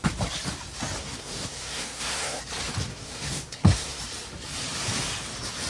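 Rustling and handling noises with a few dull knocks, the loudest about three and a half seconds in.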